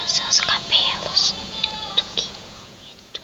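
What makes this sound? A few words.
whispering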